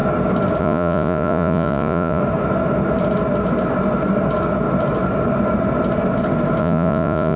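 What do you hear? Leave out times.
Tram running along street track, heard from the driver's cab: a steady whine over the rumble of wheels on the rails, with scattered light clicks.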